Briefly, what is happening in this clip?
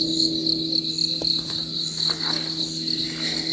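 Evening chorus of crickets, a steady high trill, with a faint low steady hum underneath.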